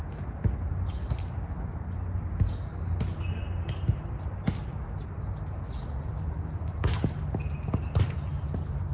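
A volleyball being struck during play: a few sharp slaps spread out, with the two loudest about a second apart near the end, over a steady low rumble.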